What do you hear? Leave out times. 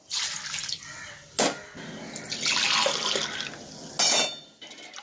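Chicken stock poured from a steel pot into a steel tumbler in several splashing pours, with sharp clinks of steel vessels between them, as the stock is measured out glass by glass.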